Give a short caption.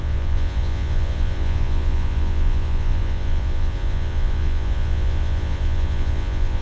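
Western Star tipper truck's diesel engine idling steadily, heard from inside the cab.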